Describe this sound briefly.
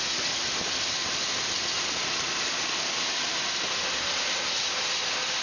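John Deere combine running steadily as it harvests soybeans, its engine and threshing machinery making a constant hum and hiss.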